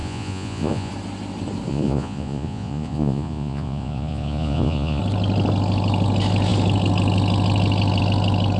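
Pickup truck's engine idling with a steady low hum, growing louder about halfway through and heard close at the exhaust tip near the end. A few light knocks sound in the first half.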